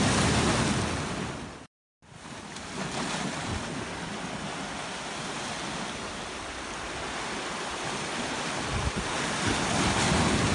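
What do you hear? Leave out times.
Sea waves surging and breaking against a boulder seawall.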